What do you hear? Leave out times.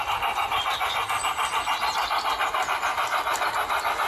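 O gauge garden-railway model train running along the track.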